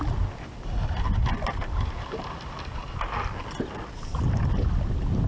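Water splashing and sloshing beside a small boat as a hooked fish thrashes at the surface and is netted, with a few short sharp splashes. Under it runs a low rumble that grows louder in the last couple of seconds.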